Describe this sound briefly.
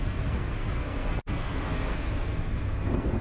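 Heavy wind noise on the microphone from a car moving through tropical-storm rain, with the car's engine and tyres on the wet road running underneath.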